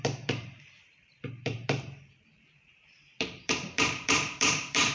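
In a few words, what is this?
tool tapping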